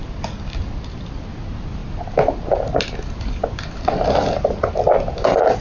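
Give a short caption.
A clear plastic clip-lid box being handled with gloved hands: several sharp plastic clicks.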